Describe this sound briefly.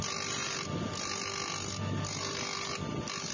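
A motor-driven lapidary wheel runs with a low hum while a quartz stone on a dop stick is pressed to it again and again, each touch giving a short gritty hiss.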